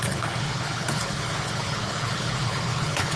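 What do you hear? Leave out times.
A few light clinks of a metal ladle against a stainless steel cooking pot, over a steady low hum.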